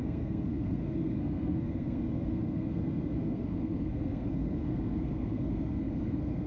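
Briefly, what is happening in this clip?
Airliner cabin noise on descent: the deep, even roar of the jet engines and rushing air heard from inside the passenger cabin, with a faint steady high whine above it.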